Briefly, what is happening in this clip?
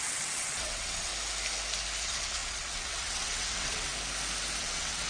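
Steady hissing and sizzling of the water jet from a Magirus Wolf R1 firefighting robot's monitor striking smouldering hot debris, raising steam.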